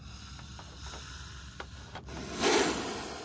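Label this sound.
snake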